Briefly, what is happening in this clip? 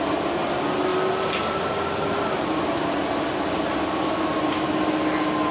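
Interior of a New Flyer XD60 articulated bus moving slowly: a steady drivetrain whine over the cabin hum.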